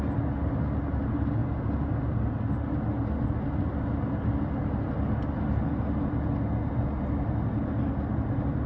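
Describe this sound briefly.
Steady low rumble of an airliner cabin in flight: engine and airflow noise heard from a window seat.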